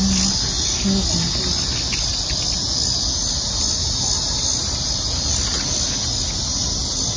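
Crickets calling in a steady, unbroken high-pitched chorus.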